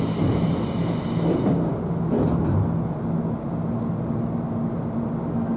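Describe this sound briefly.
Inside a Tobu 20000 series commuter train car: a steady low hum with two held tones runs throughout.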